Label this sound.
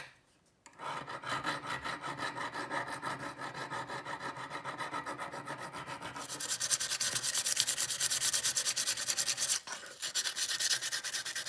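metal file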